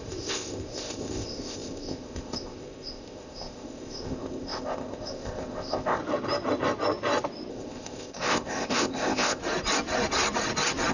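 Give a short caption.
Wood being worked with hand tools.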